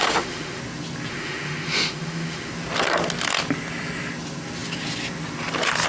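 Pages of a spiral-bound sketchbook being turned one after another: about five brief paper swishes and rustles, the loudest two coming close together a little past the middle, over a low steady hum.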